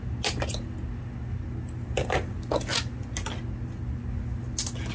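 Scissors snipping the paper tags off cotton tea towels: a handful of short, sharp clicks and snips spread over several seconds, the loudest about half a second in and just after two seconds, with light handling of paper and fabric.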